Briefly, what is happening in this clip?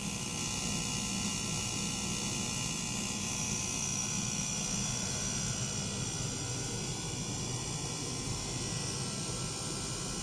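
Steady hum and high-pitched whine from a flowing-water ultrasonic rig: a small pump circulating water through tubing into a tank while an ultrasonic probe in the water is driven by a function generator. Several constant high tones sit over a low hum and a noisy wash.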